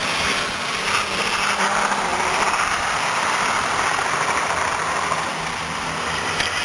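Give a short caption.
Model diesel train running on garden railway track.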